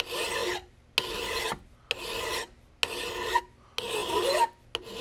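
Flat hand file pushed across the soldered muzzle end of side-by-side shotgun barrels clamped upright in a vise, cutting down excess solder in about six strokes roughly a second apart. The barrels stick up a long way out of the vise, so the file chatters on the strokes.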